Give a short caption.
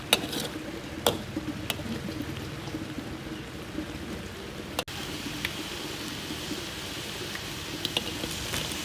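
Metal spatula scraping and stirring chili paste as it fries in a wok.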